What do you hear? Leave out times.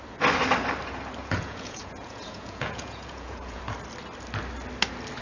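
Water poured from a plastic jug onto soil in a plastic planter box, a steady trickle soaking into freshly sown earth, with a few small clicks and drips along the way.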